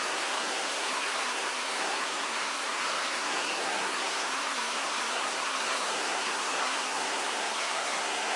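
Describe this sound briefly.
Steady rush of water from a rocky stream and waterfall, an even, unchanging sound of flowing water.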